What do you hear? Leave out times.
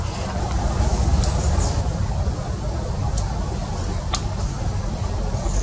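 Outdoor ambience: a steady low rumble with scattered short, high-pitched chirps from small wild animals.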